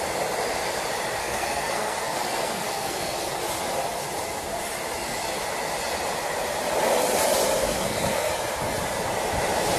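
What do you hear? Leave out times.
Freight train of intermodal container flat wagons rolling past close by: a steady rumble and rattle of wagon wheels on the rails.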